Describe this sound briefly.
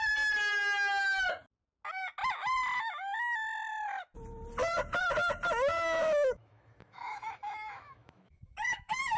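Roosters crowing one after another.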